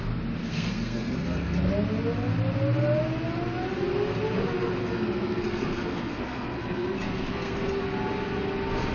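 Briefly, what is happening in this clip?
Karosa B931 city bus heard from inside the cabin, accelerating.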